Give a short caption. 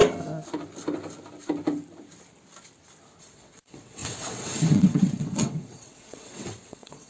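Scattered metal clinks, knocks and rubbing from hands handling tools and parts on a tractor engine being bolted back together.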